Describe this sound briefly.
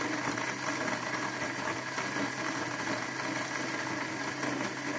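National countertop blender running steadily at speed, its motor whirring as it blends bananas, dates, cream and milk into a shake.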